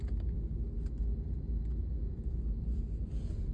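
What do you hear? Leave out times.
Airliner cabin noise on the runway after landing: a steady low rumble from the plane rolling along the ground, slowly getting quieter, with a few faint clicks and rattles.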